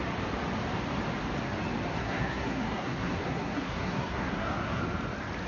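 Steady rush of water from bubbler fountain jets splashing in a shallow play pool, over the echoing din of an indoor water park hall.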